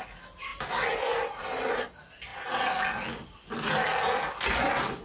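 A spoon stirring coconut milk and brown sugar in a nonstick pan: swishing and scraping in swells, roughly one stroke a second.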